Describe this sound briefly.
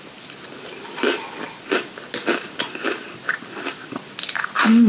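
Crackers being crunched and chewed with a full mouth, in short irregular crunches all through.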